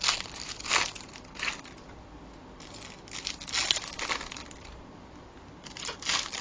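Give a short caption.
Foil wrappers of 2021 Panini Donruss Optic football hobby packs being torn open and crinkled by hand: faint, scattered crackles and short tearing sounds.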